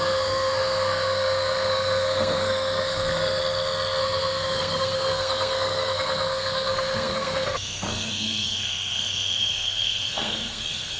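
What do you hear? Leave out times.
Spindle of a five-axis CNC machining centre's HS 655 head running with a steady whine, with cutting noise, while the cutter trims a carbon fibre part.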